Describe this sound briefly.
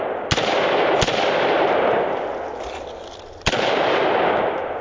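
Standard Manufacturing Model A AR-15 firing 5.56 rounds semi-automatically: about fifteen sharp shots at an uneven pace, some in quick double taps, each trailing off in a long rumble.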